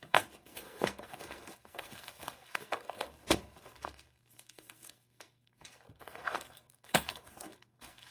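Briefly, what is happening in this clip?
Packaging being handled by hand while a rack cable-management duct is unboxed: cardboard box rustling and scraping, and plastic wrapping crinkling, broken by irregular knocks of the box and metal duct against the table.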